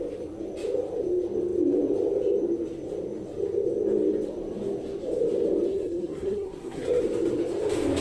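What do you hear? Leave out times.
Domestic pigeons cooing without pause, a low, warbling coo that rises and falls in waves.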